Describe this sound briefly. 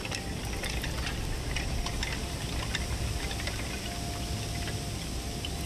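Wooden ema votive plaques clattering against one another in the wind: light, irregular clacks over a steady low rush of wind.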